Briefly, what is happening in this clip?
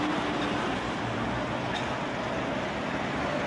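Steady street traffic noise from a tram route: a Hong Kong electric tram and road vehicles running along the street.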